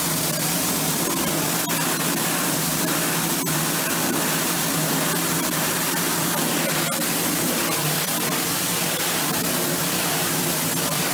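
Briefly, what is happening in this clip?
Power washer spraying a high-pressure jet onto shower tiles.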